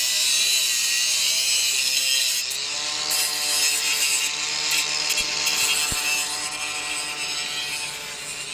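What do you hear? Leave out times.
Angle grinder spinning up and cutting through a steel cable: a high whine over a harsh grinding hiss.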